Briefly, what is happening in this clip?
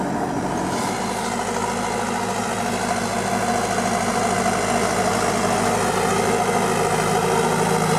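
Valtra N122 Versu tractor's diesel engine running steadily under load while pulling a Kverneland four-furrow plough.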